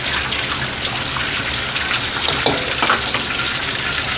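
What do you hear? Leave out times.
Battered chicken deep-frying in a large pot of oil, a steady sizzling hiss, with the gas wok burners running.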